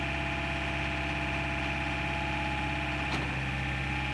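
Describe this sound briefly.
Caterpillar 307B mini excavator's diesel engine running steadily while the boom and bucket are worked, with whining tones that come and go as the hydraulics are moved. A few sharp knocks sound as the arm moves.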